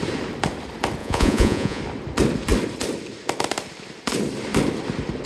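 Fireworks display: a rapid, irregular string of bangs from aerial shells launching and bursting, with crackle in between. A short lull about two-thirds of the way through, then the bangs resume.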